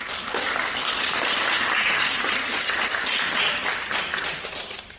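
Audience applauding: a round of hand-clapping that builds within the first second, holds, and fades away near the end.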